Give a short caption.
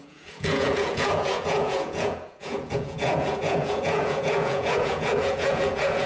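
Hand crosscut panel saw (8 TPI) cutting through a pine board in repeated back-and-forth rasping strokes.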